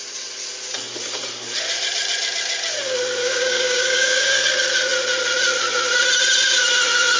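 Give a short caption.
Taig lathe turning slowly while a spring parting-off tool cuts into a steel bar: a steady whine that sags and recovers in pitch as the cut loads the lathe.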